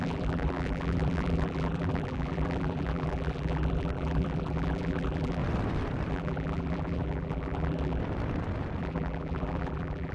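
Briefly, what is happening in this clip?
Steady wind rush on the microphone of a motorcycle riding at motorway speed, over the running of a 1992 Kawasaki Zephyr 550's air-cooled inline-four engine.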